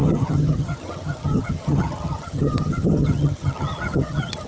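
Geese honking, a series of short calls that rise and fall, over uneven low rumbling that comes and goes.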